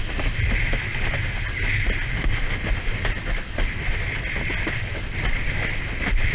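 Windsurf board skimming over chop: water hisses past and the hull slaps on the waves in frequent short hits, under a steady low rumble of wind on the microphone.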